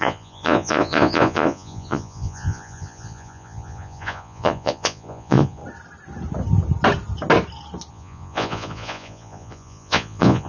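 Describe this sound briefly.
Cleaver chopping garlic on a wooden chopping block.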